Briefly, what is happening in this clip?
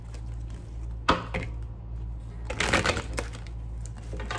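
Tarot cards being shuffled and drawn by hand: a series of irregular sharp clicks and short slaps as the cards are handled.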